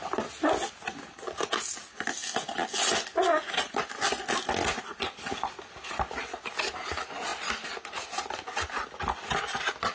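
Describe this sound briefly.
Cardboard and plastic razor packaging being opened by hand: rustling, tearing and clicking for most of the clip.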